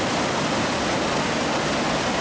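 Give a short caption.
Mountain stream rushing and splashing over rocks and small cascades, a steady rush of water.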